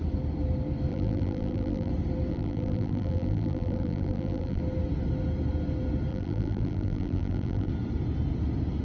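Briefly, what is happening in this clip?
Airliner cabin noise during descent: the steady low rumble of the engines and airflow.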